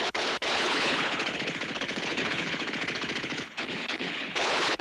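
Automatic machine-gun fire. It opens with distinct shots about five a second, then runs into a faster, denser stream of fire, with a brief lull about three-quarters of the way through before it resumes.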